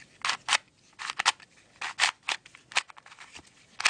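A Transformers-edition Rubik's Cube being turned by hand. Its plastic layers click and scrape in short, irregular snaps, two or three a second, some bunched together. The turning is rough, which the owner rates as not that great.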